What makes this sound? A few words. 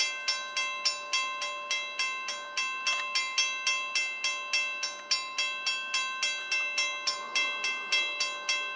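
crossing bell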